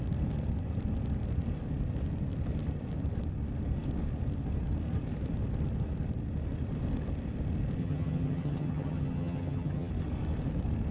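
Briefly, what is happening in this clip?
Italika V200 motorcycle being ridden at a steady pace: the engine drones evenly under a rush of wind over the microphone.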